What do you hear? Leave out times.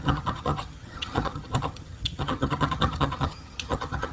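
Coin scratching the coating off a paper scratch-off lottery ticket: rapid short rasping strokes with a couple of brief pauses.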